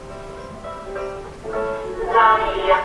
Trenčín-Kubrica, Slovenská republika - Scary Tale
Haunted by an aching fairy-tale broadcasted through the one street of the allegedly quaint hamlet, I find shelter at the local drinking den. Occasional villagers stopping by appear to confirm the premise’s role as a haven, where an ostensibly permanent special offer of Borovička for 40 cents is promising relief.
Trencin-Kubrica, Slovakia, 7 December 2013